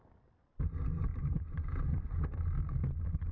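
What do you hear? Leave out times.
Fat bike rolling fast over a dirt trail.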